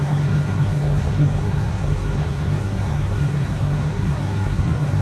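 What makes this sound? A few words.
hum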